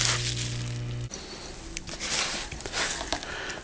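A steady low hum stops abruptly about a second in, followed by faint rustling and light clicks of cardboard packaging being handled.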